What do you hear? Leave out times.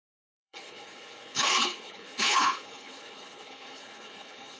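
Pneumatic impact wrench on a wheel's lug nuts.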